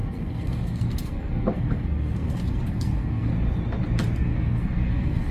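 Steady low rumble of city traffic, with a few faint sharp clicks and ticks scattered over it.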